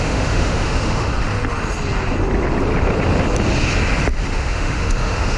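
Steady rush of wind buffeting an action camera's microphone during a paraglider flight, with a short break about four seconds in.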